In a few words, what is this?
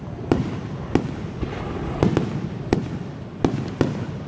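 fireworks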